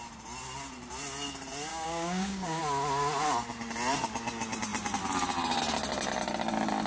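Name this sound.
dirt bike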